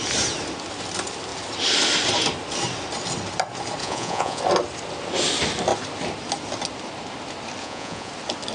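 A C-clamp valve spring compressor being wound off a valve on a BMW M20 cylinder head so the spring lets go onto its collets: scattered metallic clicks and tool-handling rubbing, with a few short rushes of hiss.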